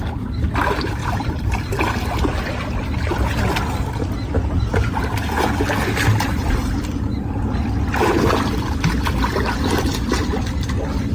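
Soft splashing and trickling water from snorkelers swimming at the surface of calm, shallow water, with small irregular splashes and a slightly louder one about eight and a half seconds in.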